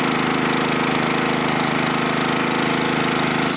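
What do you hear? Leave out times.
Pressure washer running loud and steady while its wand sprays water onto a muskrat pelt nailed to a board.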